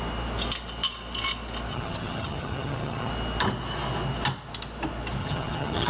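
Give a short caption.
Metal parts clinking and knocking as a clamp is fitted with a bolt and washer onto a metal crossbar tube and the tube is set into the pedicab's steel frame.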